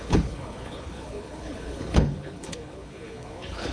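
Trunk lid of a Daewoo Nexia slammed shut twice, two loud thuds about two seconds apart, followed by a couple of small clicks.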